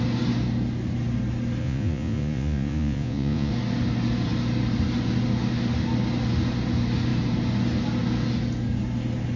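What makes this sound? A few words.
machine hum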